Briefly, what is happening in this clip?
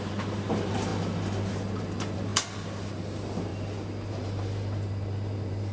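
1974 KONE traction elevator.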